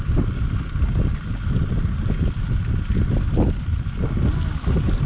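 Wind buffeting the microphone with a heavy, gusty rumble, over a steady faint high hum.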